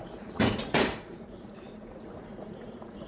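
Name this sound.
knock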